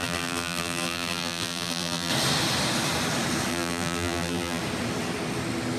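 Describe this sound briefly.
Turboprop airliner's engines running steadily.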